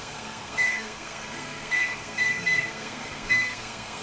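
Microwave oven keypad beeping as its buttons are pressed to set a timer: five short, same-pitched beeps, unevenly spaced.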